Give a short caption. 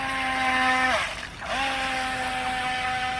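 Electric motor of a radio-controlled toy speed boat whining at high throttle, in three runs: a short one, a longer one.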